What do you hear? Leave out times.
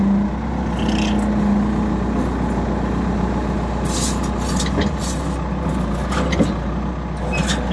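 Skid steer loader engine running steadily.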